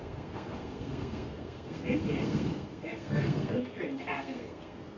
Soundscapes > Urban
Riding inside NYC train
Inside a Church Av bound G train. Recorded using a Zoom H4n Pro.